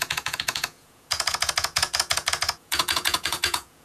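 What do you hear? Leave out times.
Keyboard stabilizers under a spacebar and other long keycaps being pressed rapidly over and over: fast runs of plastic key clacks in several bursts with short pauses between them.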